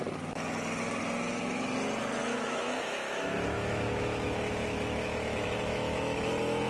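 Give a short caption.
First-generation Ford SVT Lightning's 5.8-litre V8 revving hard during a burnout, the rear tyres spinning.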